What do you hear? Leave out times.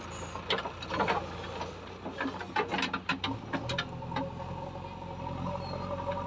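JCB backhoe loader's diesel engine running loud and close.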